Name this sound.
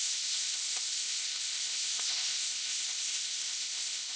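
hiss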